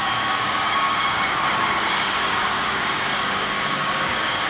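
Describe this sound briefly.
Sawmill machinery running steadily with a dense mechanical noise.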